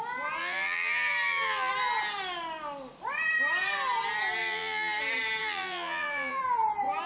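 Two cats caterwauling at each other in a standoff: long, wavering yowls that rise and fall in pitch and overlap. One yowl gives way to a fresh one about two and a half seconds in. These are the drawn-out threat calls of cats squaring up.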